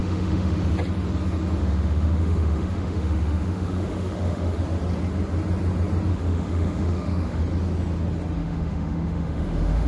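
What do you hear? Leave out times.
Heavy diesel engine of a Komatsu bulldozer running steadily as the machine works, with a constant low engine note.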